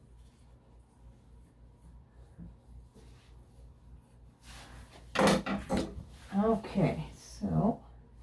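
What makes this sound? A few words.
tool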